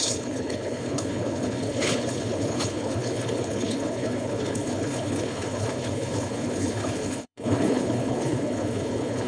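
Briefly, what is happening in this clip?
Krupuk crackers frying in hot oil in a wok, the oil sizzling and bubbling steadily as they puff, with a few light taps of a metal spatula against the wok.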